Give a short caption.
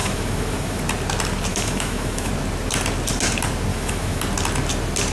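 Computer keyboard keystrokes, irregular scattered clicks with short pauses between, as code is edited line by line. A steady low electrical hum runs underneath.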